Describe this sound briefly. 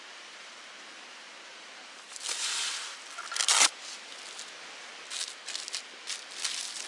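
Steady hiss of falling water.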